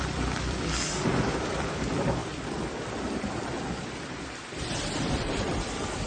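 Steady rain falling with low thunder rumbling underneath, easing briefly about four and a half seconds in before coming back.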